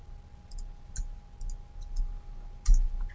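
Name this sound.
mouse and keyboard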